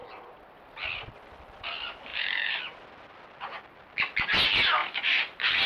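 Red foxes scuffling at play, giving a run of short, harsh calls that come close together and loudest past the middle, with a few sharp clicks among them.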